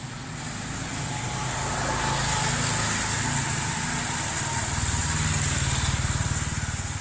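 Motor vehicles passing by, their engine noise swelling twice, the louder pass about five and a half seconds in, then fading.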